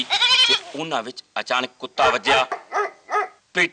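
Goat-like bleating: a long wavering call near the start, then several shorter bleats with short gaps between them.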